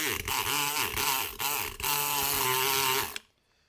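Multipick Kronos electric pick gun buzzing as its vibrating needle works the pins of a five-pin cylinder lock under light tension. The pitch wavers and the buzz breaks off briefly a few times, then stops near the end once the lock has opened.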